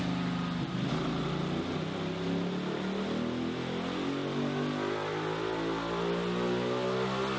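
Ducati 1199 Panigale's Superquadro V-twin engine doing a dyno pull under load, its revs climbing steadily and smoothly.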